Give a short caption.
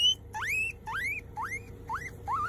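Young guinea pig wheeking.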